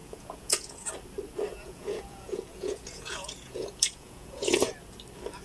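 A person chewing a spoonful of food from a bowl, soft munching about twice a second, with a few sharp clinks of a metal spoon against a ceramic bowl.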